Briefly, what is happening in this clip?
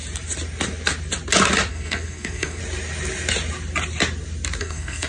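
Tarot cards being dealt face down onto a cloth-covered table: irregular light taps and slaps of card stock.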